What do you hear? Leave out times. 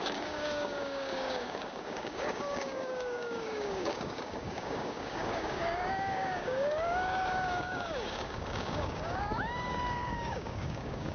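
Steady rushing, scraping noise of a ride down a snow slide run.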